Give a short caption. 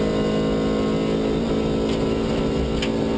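MG ZR 105 rally car's four-cylinder engine running hard at a steady high-rev note, heard from inside the cabin.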